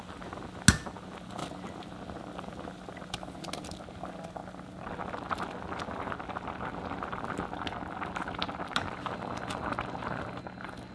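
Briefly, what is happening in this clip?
A pot of cheonggukjang stew bubbling quietly on the stove, with a wooden spoon stirring and knocking in the pot.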